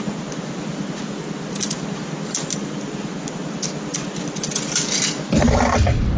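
Scattered light clicks and rattles as a metal tape measure and nylon webbing strap are handled. About three-quarters of the way through, a louder stretch of rustling and knocking handling noise close to the microphone.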